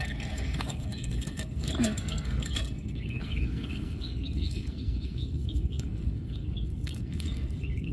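Small birds chirping faintly in the background, a string of short twittering calls through the middle of the stretch. Close by, leaves rustle and small clicks come as basil stems are handled and pinched, over a low steady rumble.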